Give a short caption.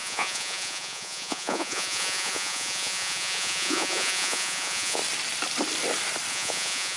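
Chicken frying and sizzling in an aluminium pot, stirred with a metal ladle that clinks and scrapes against the pot now and then.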